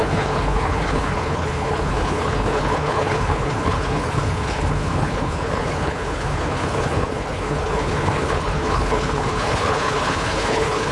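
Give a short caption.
Alstom NS-93 rubber-tyred metro train running, with steady rolling noise and a traction motor hum.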